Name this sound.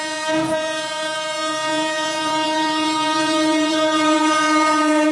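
train horn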